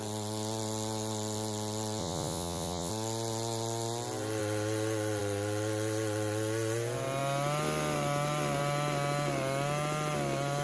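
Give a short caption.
Chainsaw held at full throttle while cutting through a large log into thin discs, a steady engine note.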